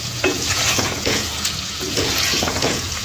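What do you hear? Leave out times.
Wooden spatula stirring and scraping chicken pieces through thick masala in an aluminium pot, the masala sizzling as it fries over a high flame.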